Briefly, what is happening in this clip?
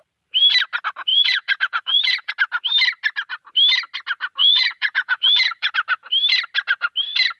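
Grey francolin calling.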